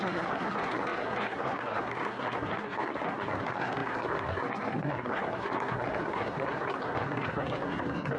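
Audience applauding, a dense patter of many hands clapping, dying away near the end.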